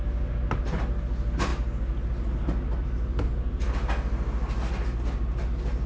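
HP DeskJet inkjet printer starting a print job: a few faint clicks and clunks over a steady low hum.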